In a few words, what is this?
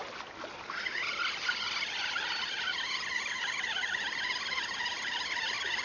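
sea waves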